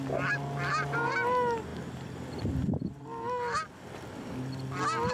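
Goose calls blown in quick runs of honks and clucks, Canada goose calling to bring circling geese in, with a lull about halfway through.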